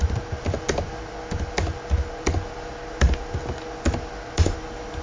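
Computer keyboard being typed on: irregular key clicks, with a heavier stroke about four and a half seconds in, over a faint steady hum.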